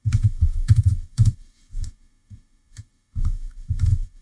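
Typing on a computer keyboard: a quick run of keystrokes, a few single taps, then another quick run.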